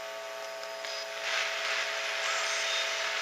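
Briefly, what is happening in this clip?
Ghost box scanning through radio stations.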